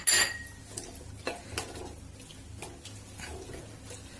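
A sharp clink of a spatula against a pressure cooker, with a brief ringing tone, just after the start. Then soft scrapes and ticks as the spatula stirs thick minced mutton and potato curry in the cooker.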